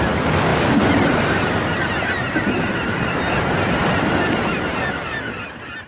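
Ocean sound: a steady rush of waves and surf that fades out over the last second or so.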